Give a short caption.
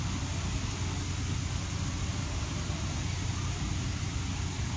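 Steady waterfront background noise: a constant low hum under an even hiss, with no distinct events.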